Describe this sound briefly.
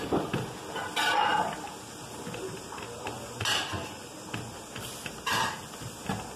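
Irregular clinks and knocks of a cup against a pan and dishes as pizza dough is pressed out in the pan with the cup.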